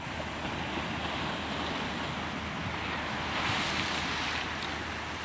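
Sea waves washing on a rocky shore, with wind rumbling on the microphone. The sound drops out for a moment right at the start.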